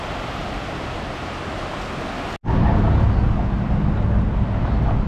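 Small waves washing onto a sandy beach, a steady hiss of surf. About two and a half seconds in it cuts abruptly to street traffic, a louder low rumble of cars.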